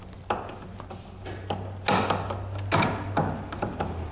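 Hand screwdriver tightening a bolt on a plastic kayak mount: a handful of irregular clicks and taps of the tool and hardware, the loudest about two and three seconds in.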